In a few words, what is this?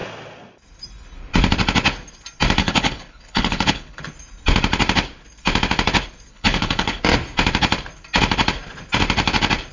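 machine gun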